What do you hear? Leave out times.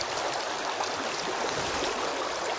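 River current flowing steadily over a shallow stretch.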